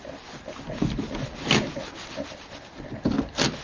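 Irregular rubbing and scuffing against wood, with a few sharper knocks, the strongest about two thirds of a second and a second and a half from the end.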